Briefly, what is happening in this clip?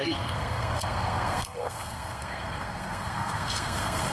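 Butane utility lighters clicking a few sharp times as they are held to the edges of a newspaper kite, over a low background noise that slowly grows louder.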